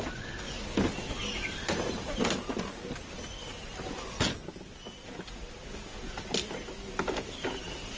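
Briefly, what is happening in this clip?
Sharp metallic clinks and knocks of a socket tool working the carrier's mounting bolts inside a scooter's under-seat compartment, about a dozen at uneven intervals.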